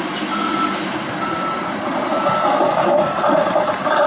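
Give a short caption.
A heavy-vehicle reversing alarm beeping steadily over diesel engines running.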